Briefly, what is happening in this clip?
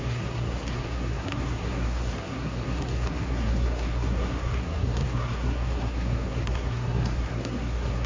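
Rain falling on a concrete pavement, with many individual drops ticking over a steady hiss as the first drops of a shower darken the dry slabs. A steady low rumble runs underneath.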